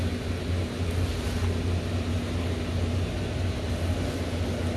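Steady low hum and airy rush of the electric blower fans that keep a yard full of inflatable lawn decorations inflated, all running at once.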